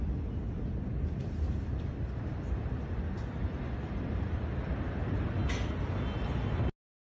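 Steady low rumble of outdoor noise with wind on a phone microphone, with a brief rustle about six seconds in and a sudden cut to silence near the end.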